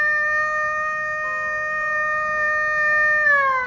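Lightning alert siren from an ALRAS audio-visual alarm unit's pole-mounted horn speaker: one long wail held at a steady pitch, then gliding down about three and a half seconds in. It sounds as the warning of possible lightning activity in the area.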